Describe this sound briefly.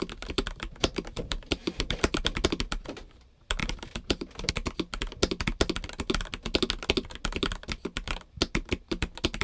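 A stock ProtoArc x RoyalAxe R68 65% mechanical keyboard being typed on quickly and continuously.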